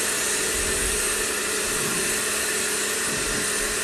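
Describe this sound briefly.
Pressure washer running steadily.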